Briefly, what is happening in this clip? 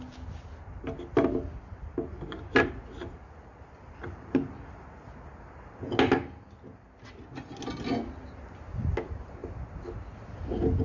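Irregular wooden knocks, clatter and rubbing as hand saws are handled and a piece of wood is set in a wooden bench vise and clamped by its screw handle. There is no steady sawing rhythm.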